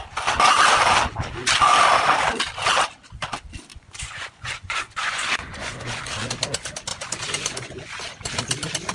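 Wet concrete being screeded by hand: a straightedge board scraped through the soupy slurry in three swishes about a second apart, followed by quieter, quicker small scrapes.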